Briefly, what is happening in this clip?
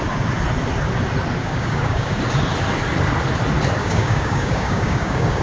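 Steady city street traffic noise of passing motorbikes and cars, a continuous low rumble with no distinct events.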